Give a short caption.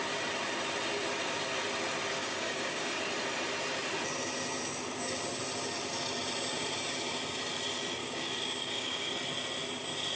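Power tools running on wood, a steady noisy machining sound that changes character abruptly several times.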